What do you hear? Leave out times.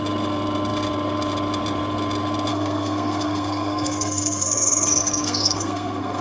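Small electric woodworking machine running steadily as it spins a little turned wooden knob.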